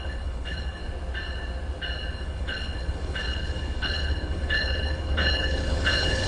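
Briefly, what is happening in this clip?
MBTA commuter train arriving.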